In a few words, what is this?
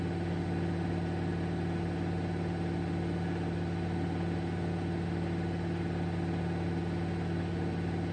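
washing machine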